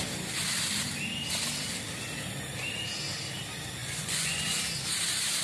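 Plastic bags crinkling as bag-covered hands mix chopped chicken with spices. Behind it, forest insects buzz and a short rising chirp repeats about once a second.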